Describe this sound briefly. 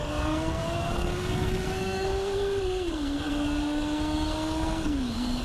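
Sport motorcycle engine pulling along the road, its pitch climbing slowly.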